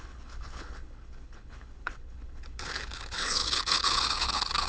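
A woodcarving detail knife's blade drawn along the edge of a sheet of paper, making a soft, steady scraping hiss that begins a little past halfway through. It is a sharpness test, run to feel for snags in the edge, and the edge runs through without snagging.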